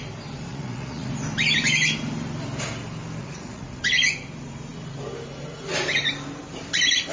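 Cockatiel calling: five short, loud, high calls, spaced a second or two apart.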